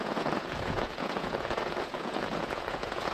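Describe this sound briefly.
Steady rain falling, a dense even hiss of many drops, heard from under an RV awning.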